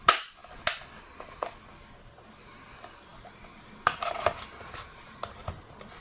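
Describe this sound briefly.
Plastic clips of a Dyson V6 battery pack's case snapping into place as the two halves are pressed shut.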